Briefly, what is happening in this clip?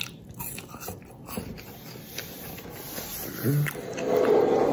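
Close-up chewing and crunching of a Kit Kat wafer bar.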